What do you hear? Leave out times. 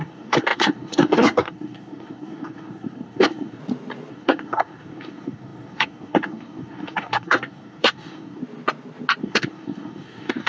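Cardboard box and paper packaging being handled and rummaged through.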